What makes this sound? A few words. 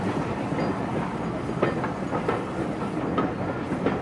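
steam train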